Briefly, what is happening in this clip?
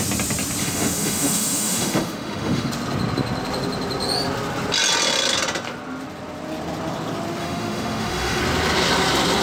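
PAZ 32054 city bus at a stop and pulling away.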